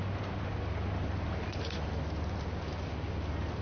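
Steady low rumble of harbour background noise, boat traffic on the river mixed with wind, with a few faint clicks near the middle.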